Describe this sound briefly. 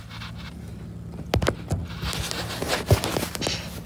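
Irregular knocks, clicks and scrapes of footsteps and a phone being handled and moved around, over a faint steady low hum.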